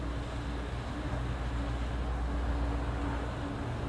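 Ship's diesel engine running steadily: a constant low engine drone with a steady hum above it.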